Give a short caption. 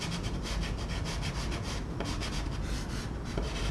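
A chalk pastel stick rubbing on textured pastel paper in short, repeated scratchy strokes as the highlight areas are filled in with light colour. The sound is quiet.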